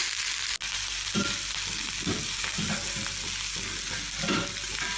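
Chopped long beans sizzling in hot oil in a kadai as a steel spoon stirs and tosses them, with a few short scrapes and clacks of the spoon against the pan over the steady hiss.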